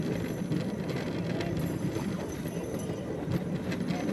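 Cambodian bamboo train (norry) running along the rails: a steady motor drone mixed with the rattle of the bamboo platform and wheels on the track, with scattered clicks.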